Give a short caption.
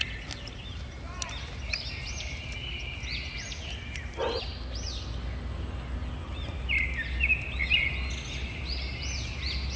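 Small birds chirping in repeated quick runs of notes over a low steady hum.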